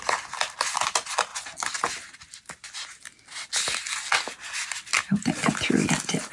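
Cardstock and paper being handled, with irregular crackling and rustling as the layers of a card are flexed apart and a die-cut piece is worked free.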